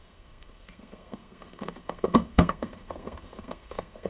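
Plastic access hatch on the underside of a dishwasher being worked loose by hand: a scatter of light plastic clicks and knocks, the two loudest a little over two seconds in.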